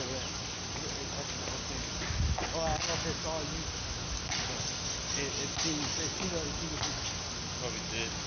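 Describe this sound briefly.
Basketball bouncing on an outdoor hard court.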